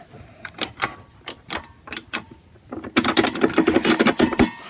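Elevator push buttons on an Innovation Industries sample panel clicking as they are pressed: scattered single clicks, then a rapid run of many clicks nearly three seconds in, ending in one sharp, loud click.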